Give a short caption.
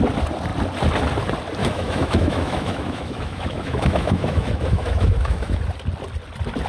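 Large fish splashing and thrashing in a shallow, tarp-lined tank of water.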